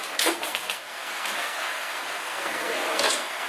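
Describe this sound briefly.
Aluminium fridge slide moving along its telescopic ball-bearing drawer runners, with a running metallic rolling noise and several sharp metal clacks.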